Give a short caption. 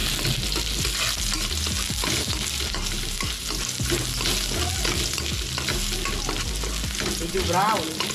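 Sliced garlic sizzling in hot oil in a steel wok, stirred with a metal spatula that scrapes and ticks against the pan.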